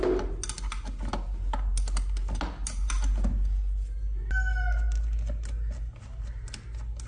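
Irregular metal clicks and taps of a wrench working loose the bolts on a water booster pump, over a low steady hum.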